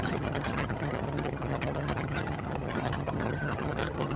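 Motorcycle riding along at speed: its engine running steadily under wind buffeting on the microphone.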